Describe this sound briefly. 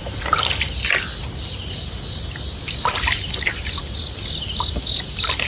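Night insects chirring in a steady high drone.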